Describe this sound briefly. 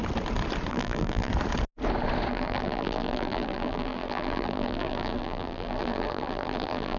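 Mountain bike rolling over a stony trail.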